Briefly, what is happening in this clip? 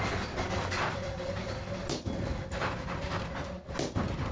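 Hand hammer striking hot axle steel on a stake anvil.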